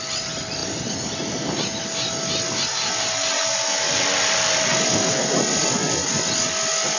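Align T-Rex 450 electric RC helicopter in flight: a steady high-pitched whine over the buzz of its rotors, growing steadily louder as it comes in closer.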